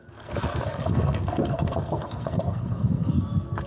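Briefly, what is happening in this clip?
Fermented fruit juice poured from a plastic bucket through a plastic funnel into a plastic gallon jug, splashing and gurgling.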